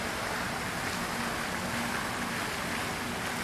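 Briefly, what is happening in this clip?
Fountain water jets splashing steadily into a stone basin, with a faint low steady hum underneath.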